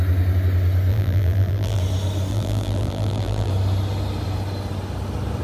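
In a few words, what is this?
truck engine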